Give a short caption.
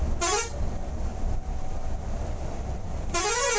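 Steady low drone of a Volvo B11R bus's inline-six diesel and road noise heard from inside the cabin at highway speed. A horn sounds over it.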